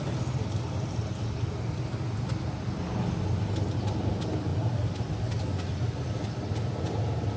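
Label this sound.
rumble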